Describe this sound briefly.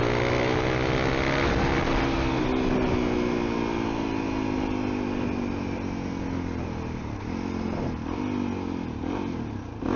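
Suzuki DR-Z400E's single-cylinder four-stroke engine under way. It holds a steady cruise.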